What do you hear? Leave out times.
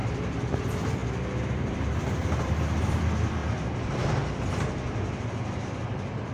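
Scania double-decker bus heard from the lower deck.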